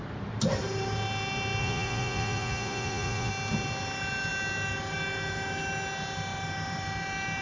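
Scotchman DO 120/200-24M hydraulic ironworker's electric motor and hydraulic pump switched on with a sharp click about half a second in, then running up to a steady, high-pitched whine made of several fixed tones.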